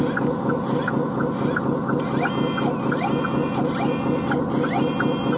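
Hydraulic pump of an RC Volvo A40G articulated dump truck running steadily with a fast, even pulse and a light tick about three times a second; a higher whine joins about two seconds in and again near the end.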